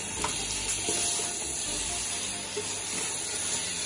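Seasoned oxtail sizzling as it browns in a metal pot, with a steady hiss of frying while a spatula stirs through the meat. This is the browning stage, before any water goes in.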